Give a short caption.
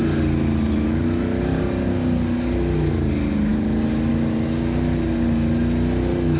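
ATV engine running at low, uneven revs while the quad creeps through marsh grass.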